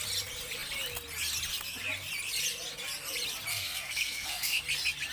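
Many caged songbirds chirping and chattering at once, a dense overlapping twitter of high calls.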